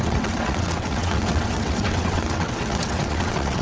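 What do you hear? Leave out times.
Fishing boat's engine running steadily, a constant low drone under an even rushing hiss.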